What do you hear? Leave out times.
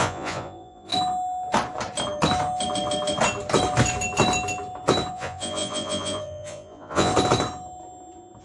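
Bally Old Chicago electromechanical pinball machine in play: scoring chimes ringing over the clatter of score reels and relays and the thunks of flippers and bumpers.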